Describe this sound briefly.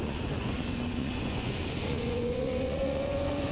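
Yamaha R6's inline-four engine under way, heard from the rider's seat. Its pitch rises in long glides and drops back several times as the bike accelerates and eases off, over a steady rush of wind noise.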